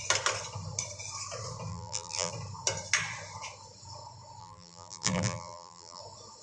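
Metal spoon scraping and knocking against a stainless steel kadai while stirring stuffed brinjals in masala, about half a dozen separate clanks and scrapes, the loudest about five seconds in, over a steady high hiss.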